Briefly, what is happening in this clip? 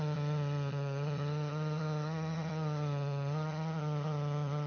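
Chainsaw at full throttle, ripping a log lengthwise along the grain, its engine note holding steady under the load of the cut.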